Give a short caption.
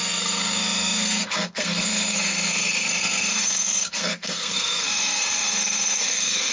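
Handheld electric drill turning a long drill bit to bore the ramrod hole in a wooden longrifle stock. The motor whines steadily.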